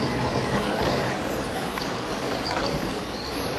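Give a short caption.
Several radio-controlled touring cars racing together on an indoor carpet track: a steady, dense whirring of motors and tyres, with brief whines rising and falling as individual cars speed up and slow down.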